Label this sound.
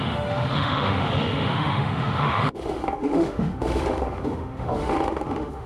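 lion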